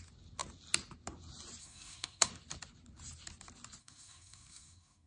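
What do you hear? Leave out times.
Spacebar of a Microsoft Surface Book 1 keyboard clicking as it is pressed down repeatedly along its length to bring it into place. A few scattered clicks come first.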